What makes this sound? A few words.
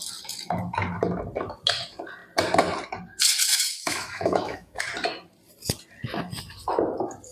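mixer grinder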